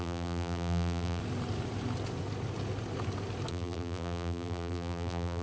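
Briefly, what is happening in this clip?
A pot of stew simmering on a stove: a steady low hum and hiss, with a few faint light clicks as a plastic spoon stirs it.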